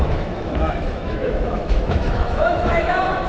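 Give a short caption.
Voices of spectators and cornermen calling out during a boxing bout, over a steady hall rumble. Dull low thuds come from the boxers' feet and punches.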